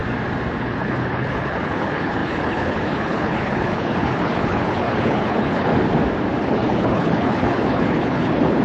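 Steady rushing noise of city street traffic, growing a little louder about halfway through.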